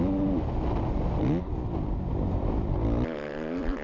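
Motocross bike engine revving up and down as the rider rides the dirt track, heard through an onboard camera with a heavy low wind rumble. About three seconds in, the low rumble drops away and the engine sound carries on without it.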